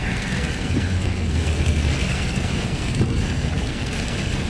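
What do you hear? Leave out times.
Steady road and engine noise inside a moving car's cabin: a low rumble with tyre hiss from the wet, rain-covered highway.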